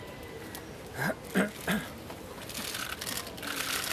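King penguin giving three short, loud calls in quick succession, each bending in pitch, followed by a rising wash of noise near the end.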